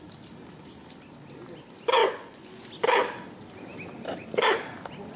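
A dog barks three times, short sharp barks about a second and then a second and a half apart.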